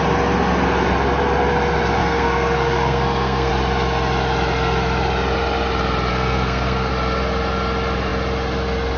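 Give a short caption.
Diesel farm tractor engine running hard under load, pulling a heavily loaded brick trailer across soft ground. Its low engine note is steady, with a steady high whine over it.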